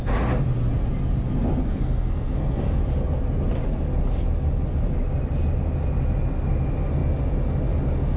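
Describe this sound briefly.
Rába S16 racing truck's D2156 inline-six diesel running under way, heard from inside the cab as a loud, steady drone.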